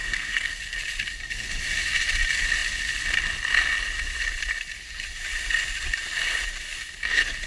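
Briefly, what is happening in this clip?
Skis scraping and carving over groomed snow on a downhill run, rising and falling in loudness, with wind buffeting the microphone as a low rumble.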